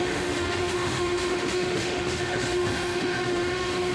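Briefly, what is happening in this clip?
Covered hopper cars of a freight train rolling past close by: steady wheel-on-rail rumble and rattle, with a steady whining tone held over it throughout.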